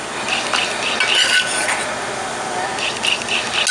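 A utensil clinking and scraping against a metal soup pot as chicken livers are added to the simmering broth: a few ringing clinks about a second in and a louder one near the end, over a faint steady hiss.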